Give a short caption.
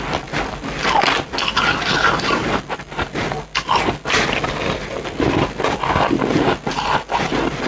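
Close-miked chewing of crumbly white ice: a dense, continuous run of crackling crunches.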